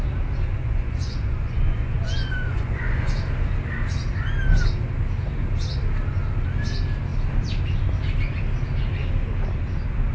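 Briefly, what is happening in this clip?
Kittens crunching dry kibble.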